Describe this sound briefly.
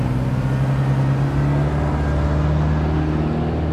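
Toyota Land Cruiser's engine pulling and revving as the SUV is driven over a rough dirt trail, its pitch rising and falling with the throttle.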